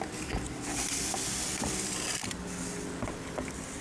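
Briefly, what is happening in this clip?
Pond slider turtles' claws clicking and scratching on the hard plastic and tiles of a dry tank as they crawl: irregular light clicks.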